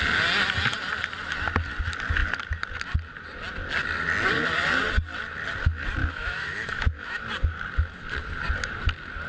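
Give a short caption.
Onboard sound of a Kawasaki motocross bike's engine running hard, heard through an action camera mounted on the bike, rising and falling with the throttle and dropping off briefly a few times. Wind rumble and low knocks on the microphone run under it.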